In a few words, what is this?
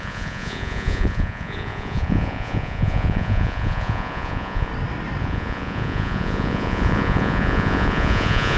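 truck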